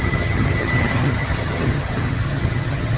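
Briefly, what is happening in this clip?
R160B New York City subway train rolling on curved track with a steady low rumble.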